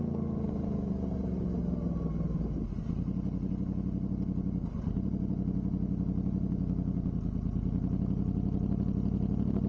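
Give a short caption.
Honda VFR800 Interceptor's V4 engine running through a Two Brothers Racing exhaust.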